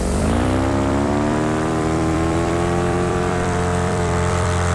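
Macfly paramotor's two-stroke engine and 140 propeller throttling up, the pitch rising over the first second or so and then holding steady at high throttle.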